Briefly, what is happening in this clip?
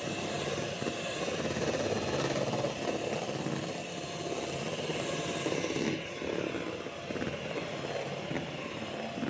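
Electric beater running steadily, its twin beaters whipping chilled whipping cream in a plastic bowl as it reaches stiff peaks.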